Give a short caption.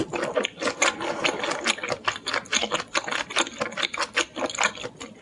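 Close-miked chewing of salt-grilled shrimp dipped in butter sauce: a dense run of small wet clicks and crunches, a quieter gap.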